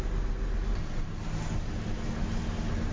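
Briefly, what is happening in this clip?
Mitsubishi Fuso self-loader truck's diesel engine running under way, heard from inside the cab as a steady low rumble with road noise.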